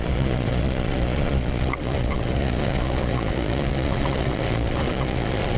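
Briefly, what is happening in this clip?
Microlight trike's engine running steadily at low power while the trike rolls over grass, its low drone easing slightly lower in pitch over the stretch. Wind noise and a few short clicks on the wing-mounted camera's microphone.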